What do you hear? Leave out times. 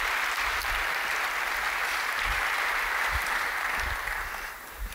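Audience applauding in a large hall.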